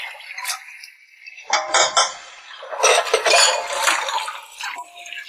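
Dishes and cutlery clattering as they are washed by hand at a kitchen sink. A few sharp clinks come about two seconds in, then a louder run of clatter about a second later.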